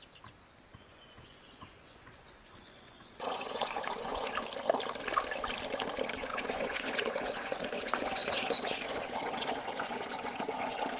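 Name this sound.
water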